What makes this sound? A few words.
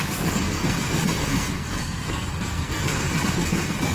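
freight train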